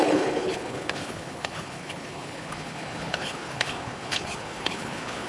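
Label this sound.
street noise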